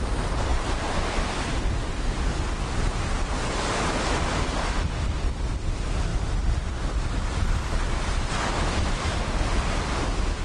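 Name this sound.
ocean waves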